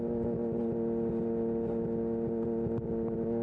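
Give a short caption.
Yamaha MT-09's inline three-cylinder engine through a Yoshimura R55 slip-on exhaust, under way.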